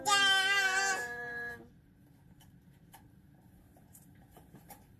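One drawn-out, high-pitched vocal cry, held for about a second and a half with a slight waver, followed by a few faint clicks.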